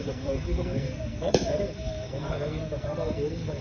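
People talking near the microphone, too indistinct to make out, with a single sharp click about one and a half seconds in.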